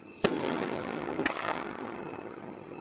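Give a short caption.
Consumer firework cake (Pyro Diablo Noise Maker, 200-gram, 12 shots) firing shot after shot.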